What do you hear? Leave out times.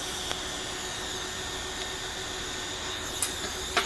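TIG torch tacking a thin-wall stainless steel pipe joint: a steady hiss and hum.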